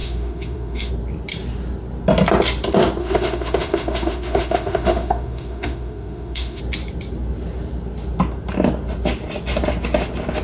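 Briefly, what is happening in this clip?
Hand screwdriver turning machine screws through a metal mounting plate into a television's VESA holes: small scraping and clicking of the tip in the screw heads.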